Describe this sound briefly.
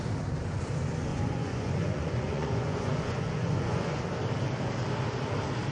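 A pack of dirt-track modified race cars at racing speed, their V8 engines blending into one dense, steady wash of engine noise that rises and falls only slightly as the field circles the track.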